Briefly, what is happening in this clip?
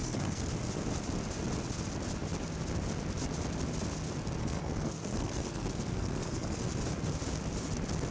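Motorcycle engine running steadily at cruising speed, under heavy wind rush over the microphone and the hiss of rain and spray on a wet road.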